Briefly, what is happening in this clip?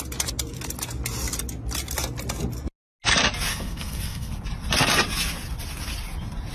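The charred skin of a baked sweet potato crackling and tearing as it is broken open and forked on aluminium foil, with the foil crinkling: a dense run of small crackles and clicks.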